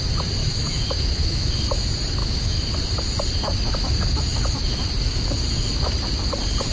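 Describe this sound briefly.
Red junglefowl clucking softly now and then over a steady, high-pitched insect drone.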